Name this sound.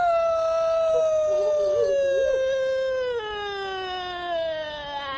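voice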